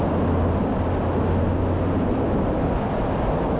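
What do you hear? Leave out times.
Motorcycle riding at steady speed: a low, even engine hum under a constant rush of wind and road noise.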